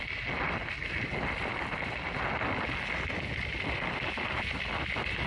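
Wind rumbling on the microphone while a cyclist rides along: a steady, even noise with no distinct events.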